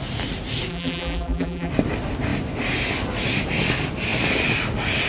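Hands rubbing and smoothing transfer paper over vinyl lettering to press it onto a card box: a run of short, dry rubbing strokes that come quicker and louder in the second half.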